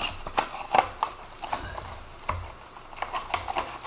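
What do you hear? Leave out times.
Hand-handling noises of plastic: clear card holders and wrapping crinkling and clicking, in scattered short rustles and taps.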